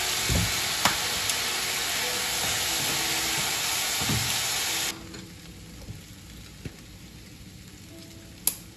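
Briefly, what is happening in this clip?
Sliced fish cake, carrot and onion sizzling loudly in a hot non-stick frying pan as a sauce is poured in. Wooden chopsticks knock against the pan a few times.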